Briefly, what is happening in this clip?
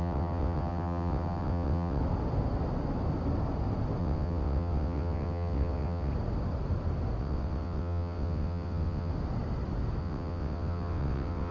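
Steady outdoor background noise.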